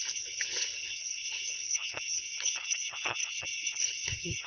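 Night insects, crickets among them, trilling without a break in several high-pitched bands, the highest a fast pulsing buzz. A few faint clicks and a short low sound come through near the end.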